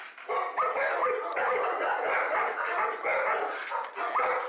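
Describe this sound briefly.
Many dogs barking at once in animal shelter kennels, a steady din of overlapping barks with only brief lulls.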